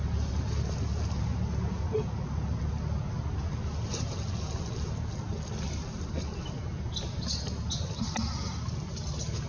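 Outdoor forest ambience: a steady high-pitched insect buzz over a low rumble, with a few short high squeaks and a sharp click about seven to eight seconds in.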